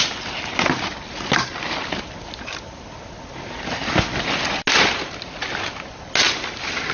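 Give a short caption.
Machete chopping through brush stems and branches.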